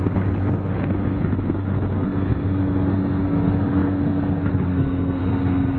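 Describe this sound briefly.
Air rushing over the onboard camera's microphone as a radio-controlled glider flies, with a steady low hum running alongside.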